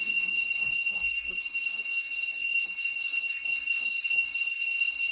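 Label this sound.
cicada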